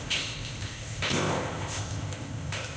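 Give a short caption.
A large metal plate on a snowboard forming press being shifted and handled: irregular metallic knocks and clanks, with two longer stretches of scraping and rattling. A steady low hum runs underneath.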